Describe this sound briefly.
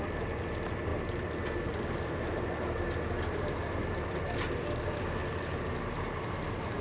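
Steady drone of a heavy rotator tow truck's engine running as its winch cable pulls a waterlogged box truck up a boat ramp.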